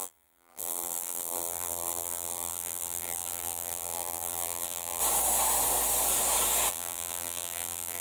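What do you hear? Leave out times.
Gravity-feed airbrush spraying primer with a steady hiss of air and paint. The spray stops briefly several times and starts again.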